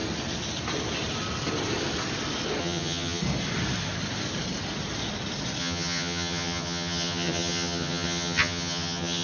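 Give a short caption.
Steady factory-floor noise of automatic overlay welding machines running: a hissing, crackling haze from the welding arcs cladding chromium carbide wear plate.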